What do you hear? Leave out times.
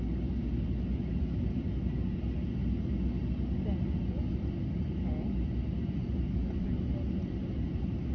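Steady low rumble of an idling vehicle, heard from inside the cab.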